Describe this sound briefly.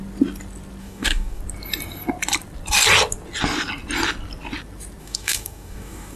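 Close-miked eating of juicy fresh fruit: scattered wet bites, smacks and chewing.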